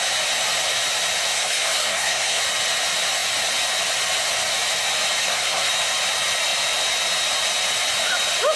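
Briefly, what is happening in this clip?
Handheld hair dryer running steadily.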